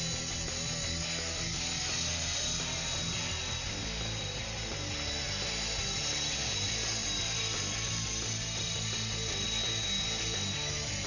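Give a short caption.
Esky Honey Bee V2 radio-controlled electric helicopter in flight: the steady high whine of its small electric motor and gear train with the whir of the rotors, wavering slightly with the throttle.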